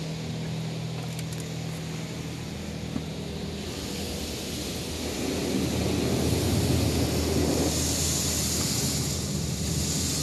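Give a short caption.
PDQ LaserWash 360 Plus touchless car wash heard from inside the car: water spray hissing and pattering on the glass and body over a steady machine hum.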